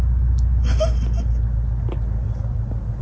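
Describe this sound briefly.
A cat purring, a steady low rumble.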